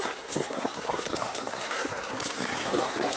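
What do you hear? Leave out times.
Lake water sloshing and splashing against the side of an inflatable packraft under way, with many irregular small knocks and splashes.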